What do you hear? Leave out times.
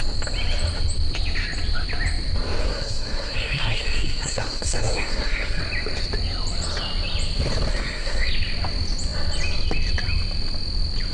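Spring woodland ambience: a steady high insect drone with songbirds chirping and calling throughout, over a low rumble.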